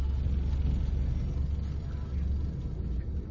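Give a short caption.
Low, steady rumble of a shuttle bus's engine and running gear, heard from inside the passenger cabin as the bus moves slowly through traffic.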